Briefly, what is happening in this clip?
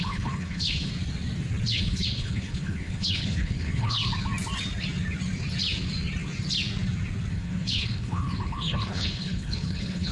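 Birds chirping.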